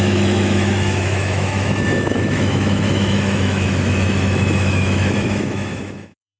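Tractor engine running steadily under load, heard from inside the cab, while pulling a deep-set 8-row paratill through the soil. The sound fades out about five and a half seconds in.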